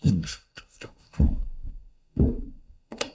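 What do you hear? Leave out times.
A deck of tarot cards handled on a cloth-covered table: about five soft thuds at irregular intervals as the deck is knocked down and cards are put on the table, with light card rustling between.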